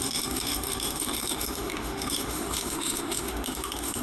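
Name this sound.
spoon stirring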